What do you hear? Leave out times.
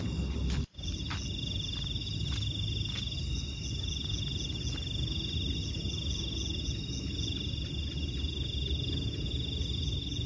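Night insects calling in a steady, high chorus over a low background rumble.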